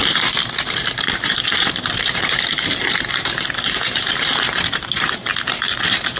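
Thin clear plastic bag crinkling and rustling in the hands as fingers pick at it to get a pair of earrings out, a busy, irregular run of small crackles and clicks.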